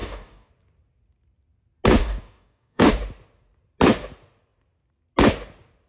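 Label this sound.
gunshot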